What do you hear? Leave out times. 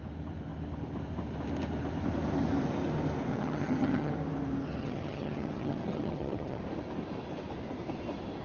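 Freight train passing on the near track.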